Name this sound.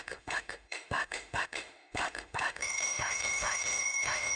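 alarm clock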